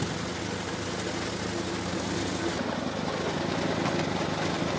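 Tomato sorting machine running with a steady mechanical drone from its motor and rollers.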